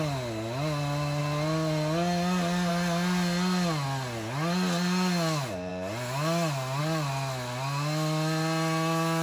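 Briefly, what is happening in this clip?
Two-stroke chainsaw running and cutting into a pine trunk, its engine speed rising and falling over and over as the throttle is worked, with several brief dips toward idle.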